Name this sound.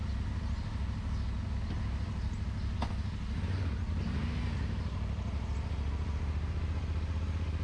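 motorcycle engine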